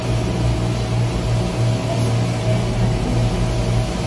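An appliance motor running steadily: a low hum with an even rushing noise over it, unchanging throughout.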